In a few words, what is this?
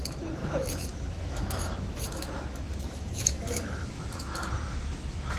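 clicks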